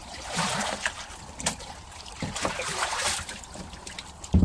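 Carp and water tipped from a plastic tub splashing into a water-filled holding tank, in two surges about a second in and about three seconds in, with a low thump near the end as the loudest sound.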